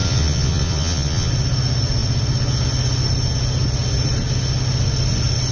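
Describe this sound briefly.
WDP4D diesel-electric locomotive's two-stroke V16 engine roaring under power at the head of the train, a steady low drone over the running noise of the wheels on the rails.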